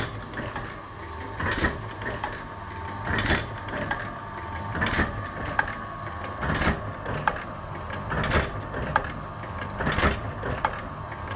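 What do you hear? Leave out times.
Thompson automatic platen printing press running empty under its electric motor, not yet printing.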